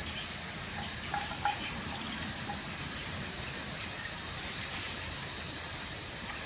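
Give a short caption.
Steady high-pitched drone of insects calling in chorus, with faint short tearing or crunching sounds scattered through it, fitting a water buffalo cropping grass.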